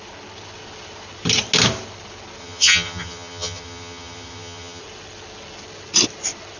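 A few sharp handling clicks and knocks: a pair, the loudest, a little over one and a half seconds in, another near three seconds, and more around six to seven seconds, over a faint steady hum.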